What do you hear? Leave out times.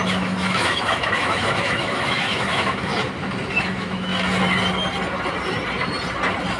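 Kobelco long-reach hydraulic excavator working.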